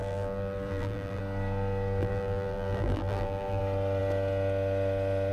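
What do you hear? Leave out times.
A machine running at a steady speed.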